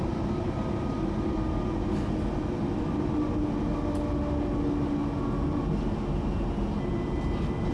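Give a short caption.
Interior running sound of a Class 378 Electrostar electric train: steady rumble with the traction motors' whine falling slowly in pitch as speed drops, and a few faint clicks.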